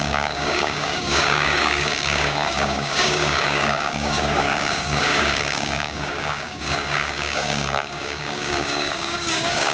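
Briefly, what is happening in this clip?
Radio-controlled model helicopter flying aerobatics, its motor and rotor blades whining steadily.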